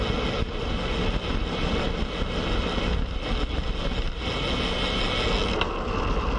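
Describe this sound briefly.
Steady rush of wind buffeting the microphone, with road noise, from a Specialized Tarmac Sport road bike ridden at speed.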